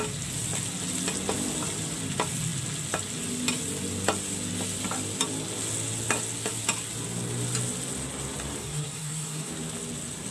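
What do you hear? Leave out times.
Chopped onion, chilies and tomato sizzling in hot oil in a wok while a spatula stirs them, with frequent sharp clicks and scrapes of the spatula against the pan.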